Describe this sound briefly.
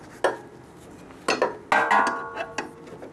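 Steel tyre lever clinking and knocking against a bandsaw wheel as a rubber tyre is levered over its rim, in irregular clicks and rubs.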